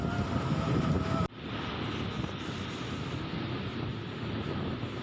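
Wind rushing over the microphone on a moving motorbike, with road and traffic noise underneath. The sound breaks off sharply about one and a half seconds in and goes on as a steadier rush.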